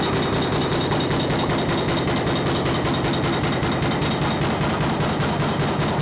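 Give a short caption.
Hydraulic breaker hammer on an excavator pounding concrete in a rapid, steady rhythm, with the machine's diesel engine running underneath.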